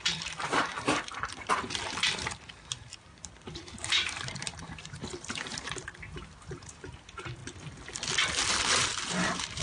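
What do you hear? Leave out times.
Hot water poured from a stainless steel kettle onto a plastic shrink-wrap bag in a metal roasting pan, splashing and trickling as the bag shrinks tight around its contents.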